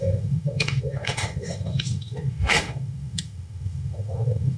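Cats feeding from a plastic bag: scattered light clicks and crinkles of plastic and chewing, with one sharper click a little past halfway.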